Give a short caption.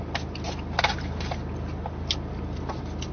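Eating sounds, chewing with scattered short clicks and scrapes from the takeout bowl and utensil, over a steady low hum from the car running.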